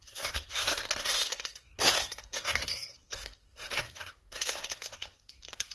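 Plastic bags and cellophane wrappers crinkling and rustling in irregular bursts as hands rummage through a box of craft odds and ends.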